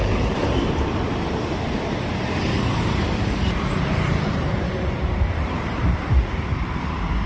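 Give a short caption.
Road traffic with motorcycles and cars passing.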